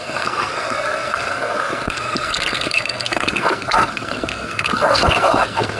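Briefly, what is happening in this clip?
Underwater sound through a camera housing: a steady hiss.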